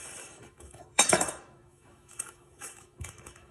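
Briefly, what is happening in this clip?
Kitchen handling sounds.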